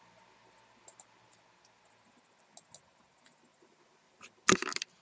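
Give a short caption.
A computer mouse clicking faintly, a couple of paired clicks.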